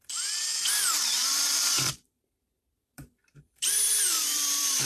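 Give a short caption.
Cordless drill/driver driving screws into a circular saw's blade guard.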